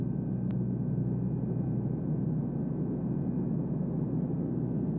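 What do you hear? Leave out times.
Turboprop airliner's propellers and engines droning steadily, heard inside the passenger cabin: a strong low hum with faint steady high tones above it.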